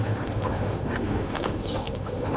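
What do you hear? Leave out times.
Mouth sounds of eating: irregular crunches, smacks and clicks of chewing fresh herbs and leafy raw vegetables.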